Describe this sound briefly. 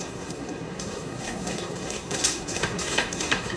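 Wire whisk beating wet banana bread batter in a glass bowl.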